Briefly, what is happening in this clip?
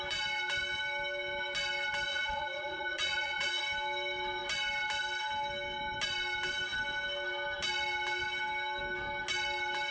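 Church bell swung full circle on its counterweighted yoke, Valencian-style volteo. A few spaced strokes come first.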